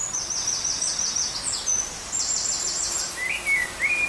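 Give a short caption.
Birds singing over a steady background hiss.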